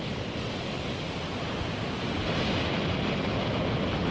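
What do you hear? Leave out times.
Sea surf.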